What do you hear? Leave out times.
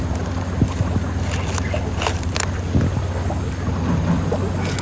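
Dry, charred corn husk rustling and crackling as it is peeled by hand off a fire-roasted ear of corn, with a few sharp snaps scattered through, over a steady low rumble.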